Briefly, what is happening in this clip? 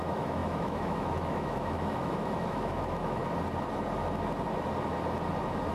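Passenger boat's engines running steadily under way, heard from inside the cabin: a constant low hum with a steady high whine over the rush of the hull through the water.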